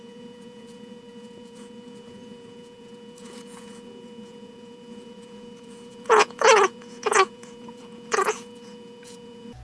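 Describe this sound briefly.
Steady low hum with faint steady tones underneath. It is broken by short, loud cries that fall steeply in pitch.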